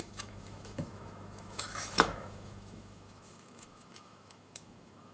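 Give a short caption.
Metal hobby tools and small plastic model-kit parts being handled: scattered light clicks and taps.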